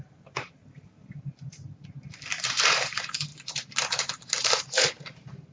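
Wrapper of an Upper Deck Champs hockey card pack being torn open and crinkled: a single soft click, then a stretch of crackling from about two seconds in until near the end.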